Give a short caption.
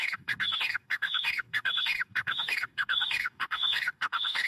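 Grey francolin calling loudly.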